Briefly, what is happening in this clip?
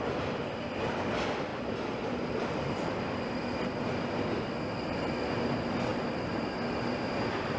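London Underground tube trains running along platforms: a continuous rumble of steel wheels on rail with a steady hum.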